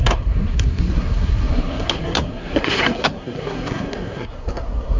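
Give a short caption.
Skateboard wheels rolling over concrete with a low rumble, broken by many sharp clacks at irregular intervals as the board's tail and wheels strike the ground during tricks.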